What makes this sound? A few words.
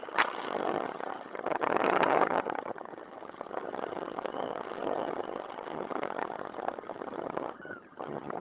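wind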